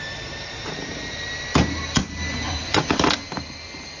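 Sharp metal-on-metal strikes as the cotter pins of a PCC streetcar motor brush holder are sheared off with a steel punch: two strikes, then a quick run of four.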